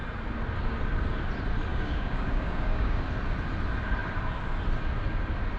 Tongxiao Station, 苗栗縣通霄鎮 - At the station platform
At the station platform, Train arrived
24 March 2017, 12:05